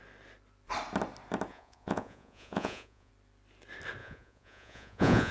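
A series of short, sharp knocks, then one loud thud near the end: a heavy door banging.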